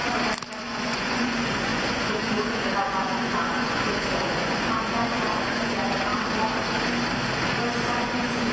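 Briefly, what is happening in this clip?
A bus engine idling with a steady low hum, under indistinct chatter from many voices.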